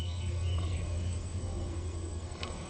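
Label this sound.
wind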